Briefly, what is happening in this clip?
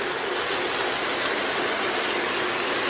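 Lionel O-gauge model train running on the layout's track: a steady rolling noise of metal wheels on the rails as a freight train of boxcars passes close by.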